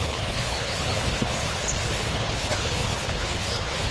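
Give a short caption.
Steady outdoor background noise, an even hiss with a low rumble underneath, with a few faint, short, high chirps now and then.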